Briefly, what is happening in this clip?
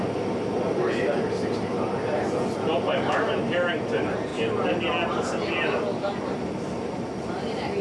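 Inside the cabin of a vintage transit bus under way: a steady engine drone, with passengers' indistinct talk over it.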